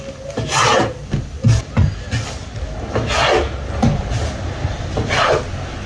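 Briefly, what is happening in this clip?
Bread dough being handled and cut with a kitchen knife on a floured wooden board: irregular knocks and thumps on the wood.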